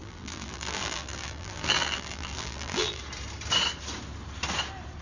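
Empty glass beer bottles rattling and clinking in a wire shopping cart as it is pushed over a concrete sidewalk, in clattering jolts about once a second, with a sharp knock at the start.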